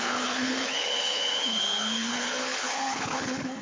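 Rally car engine held at high revs through a gravel corner, with a brief dip in pitch a little under halfway through and a whine above the engine note. A rough crackle comes in near the end.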